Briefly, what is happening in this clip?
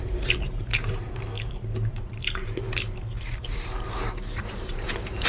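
Wet, squelching clicks of fingers mixing basmati rice into oily mutton curry gravy on a steel plate, with chewing.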